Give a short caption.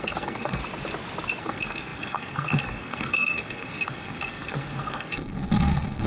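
Footsteps and rustling through dry grass and scrub, with irregular knocks and bumps from the gun being carried.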